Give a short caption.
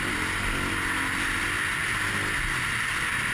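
Husqvarna 510 SMR supermoto's single-cylinder four-stroke engine pulling hard and backing off, its revs climbing through the gears and falling away as it slows for corners several times. A loud wind rush on the microphone swells during the fast stretches.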